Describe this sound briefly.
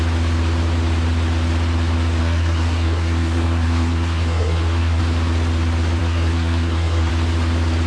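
Boat motor running steadily under way: a constant low hum with steady higher tones, and water and wind noise over it.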